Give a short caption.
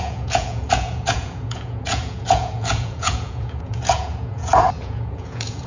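Kitchen knife chopping celery and onion on a wooden cutting board: irregular sharp knocks of the blade on the board, singly and in quick runs.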